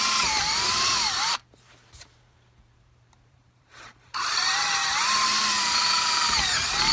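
Handheld power drill boring through the wall of a plastic pipe with a twist bit. There are two runs of motor whine separated by a pause of about three seconds, the pitch dipping and rising with trigger and load.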